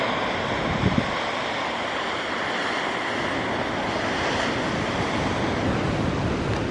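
Boeing 777F freighter's GE90 turbofan engines on final approach: a steady rushing jet roar that swells slightly as the aircraft nears. Wind bumps the microphone briefly about a second in.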